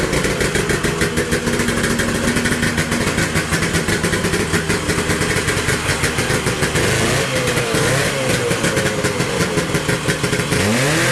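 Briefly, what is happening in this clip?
1972 Ski-Doo Nordic 440's two-stroke engine running, warming up after a cold start, now that its fuel pump is pumping again.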